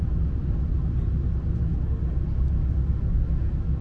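Diesel engine of a limited express railcar idling while the train stands at the platform: a steady low rumble with a hum, heard from inside the passenger car.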